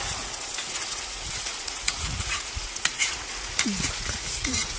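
Pilaf sizzling in a cast-iron kazan, a steady hiss, while a metal skimmer scrapes through the rice and clinks against the pot a few times as the rice is piled up over the garlic.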